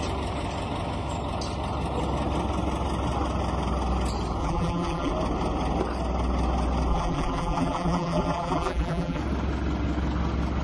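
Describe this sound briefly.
Diesel engine of an old mobile crane truck running steadily under the load of a sailboat hanging from its jib.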